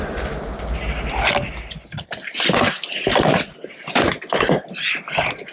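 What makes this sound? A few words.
footsteps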